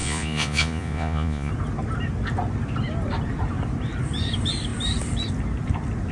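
Steady low rumble of wind on an open boat deck, with a few faint clicks near the start and a short run of four high chirping bird calls about halfway through.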